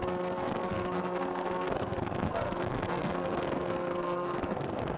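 Rally car engine running at steady, high revs, its pitch holding for several seconds and then shifting near the end, over a constant noisy rush.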